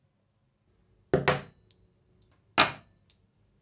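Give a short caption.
Polished steel press parts, such as hex nuts, set down one at a time on a wooden workbench.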